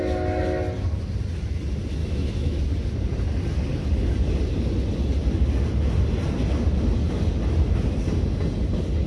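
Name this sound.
freight train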